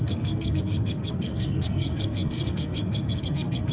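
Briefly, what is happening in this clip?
Recorded prenjak (prinia) calls played through a small speaker as a trapping lure.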